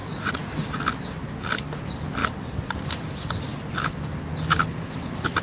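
Short scraping strokes of a multitool's knife blade shaving a wooden stick: about a dozen quick cuts at uneven intervals, with a few close together near the end.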